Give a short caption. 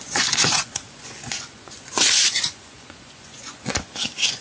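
Paper and sticker flakes rustling and crinkling in the hands.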